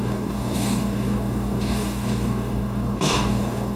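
Metal dough whisk working stiff bread dough in a glass mixing bowl: soft stirring and scraping, with one sharp knock against the glass about three seconds in. A steady low hum runs underneath.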